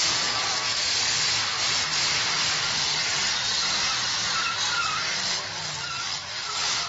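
Demolition derby cars' engines revving under load with wheels spinning, a loud, steady, rough noise with a wavering engine note beneath it.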